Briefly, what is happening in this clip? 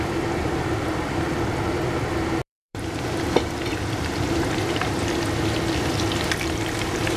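Seafood tofu squares shallow-frying in oil in a nonstick pan: a steady sizzle with fine crackles, over a steady low hum.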